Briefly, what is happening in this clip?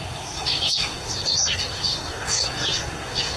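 Birds chirping faintly.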